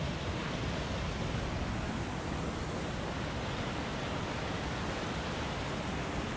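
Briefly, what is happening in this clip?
Loud, steady rush of white water tumbling over boulders in a stream cascade below a waterfall.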